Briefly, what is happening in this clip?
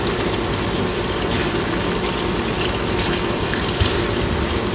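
Butter and meat juices sizzling and bubbling steadily in a nonstick skillet around cubes of sous-vide ground beef as they are turned with a silicone spatula.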